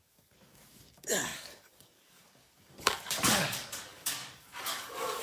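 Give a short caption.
Electrical cable dragged through wood framing and insulation.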